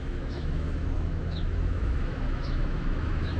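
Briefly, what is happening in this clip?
Steady low rumble of street traffic.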